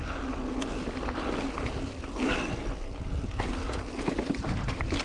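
Mountain bike rolling fast down a rough trail, heard through a GoPro's built-in microphone: a steady rumble of wind and tyre noise with frequent rattles and clicks from the bike.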